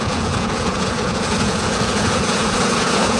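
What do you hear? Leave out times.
A 3 ft gauge steam locomotive heard from its cab as it runs along the line: a steady, unbroken mix of engine and rail running noise.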